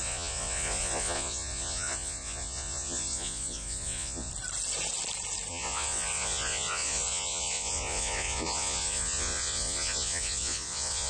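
Chicken leg pieces sizzling steadily as they deep-fry in hot oil in an aluminium kadai, with scattered sharp crackles and clicks.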